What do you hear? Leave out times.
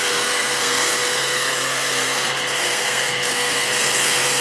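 Makita 40V XGT brushless angle grinder running steadily while grinding surface rust off a steel sheet.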